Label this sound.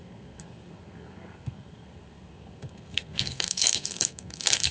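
plastic packet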